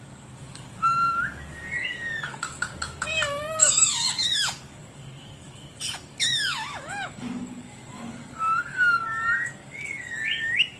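Indian ringneck parakeet whistling and calling: a run of short calls that slide up and down in pitch, with short gaps between them.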